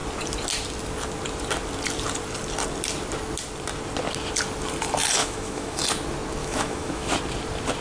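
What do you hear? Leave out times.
Close-miked chewing of fresh raw vegetables and frog chili dip, with many irregular crisp crunches.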